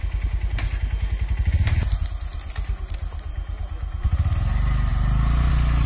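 Motorcycle engine running with an uneven low putter, then growing louder and steadier from about four seconds in.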